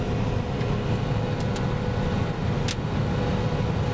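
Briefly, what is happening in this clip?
A modern 425 hp combine harvester running steadily while harvesting soybeans, heard from inside its cab: a constant low drone with a few faint steady whining tones above it.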